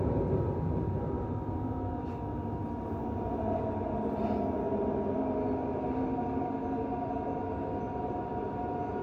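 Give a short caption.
Yokohama Municipal Subway 3000A train running, heard from inside the passenger car: a steady rumble of wheels on rail with a held whine from its Mitsubishi GTO-VVVF traction equipment.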